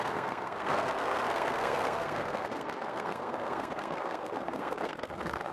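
Loud, steady wind rush buffeting the microphone of a camera moving at speed, covering other sounds.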